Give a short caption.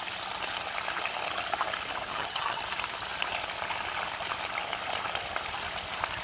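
Water swirling and draining steadily down a large whirlpool vortex, an even, unbroken water sound.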